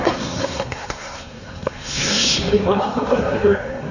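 Indistinct voices in a large gym, with a few short sharp knocks and a brief hiss around the middle.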